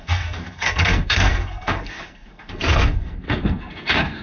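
Irregular knocks and thumps as an attic ladder unit's wooden frame is shifted and bumped into position in the ceiling opening, about six sharp knocks, the loudest about one and a half seconds in and near three seconds.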